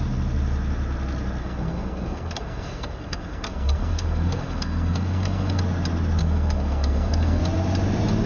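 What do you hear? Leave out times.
BMW E30's engine heard from inside the cabin as the car pulls away and accelerates through the gears.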